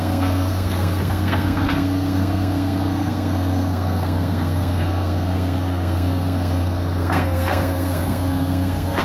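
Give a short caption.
Hitachi UH045-5 hydraulic excavator running steadily as it digs. Its engine hum holds a constant tone whose pitch shifts slightly as the arm works.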